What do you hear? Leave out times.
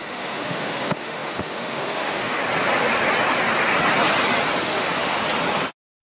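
Torrential rain pouring onto a pond and its earthen embankment, a loud, steady hiss.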